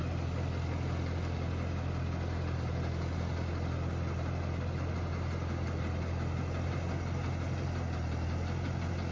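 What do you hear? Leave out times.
A New Holland 3630 tractor's three-cylinder diesel engine runs steadily under load, driving a Maschio Entry 120 round baler through loose straw, with the baler's machinery clattering over the engine.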